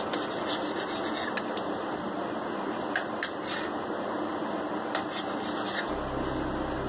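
Kitchen knife cutting through a soft sponge cake and scraping against the ceramic plate beneath it, with a few sharp clicks, over a steady background hiss. A low hum comes in near the end.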